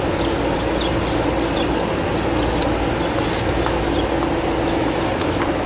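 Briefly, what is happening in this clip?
A steady mechanical hum with scattered faint clicks and taps as hoses and fittings are handled in the engine bay, and a few faint bird chirps.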